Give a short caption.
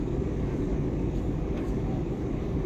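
Steady low rumble of an airliner in flight heard inside the cabin: jet engine and airflow noise, even throughout.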